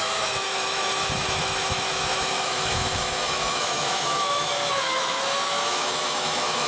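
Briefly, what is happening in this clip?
Electric chainsaw in an Alaskan chainsaw mill, ripping lengthwise through a sweet chestnut log: a steady, loud motor whine over the noise of the chain cutting.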